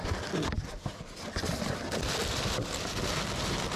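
Tissue paper crinkling and rustling as an ornament is unwrapped from a small cardboard box, with light knocks of cardboard being handled. The crackling runs on densely through the second half.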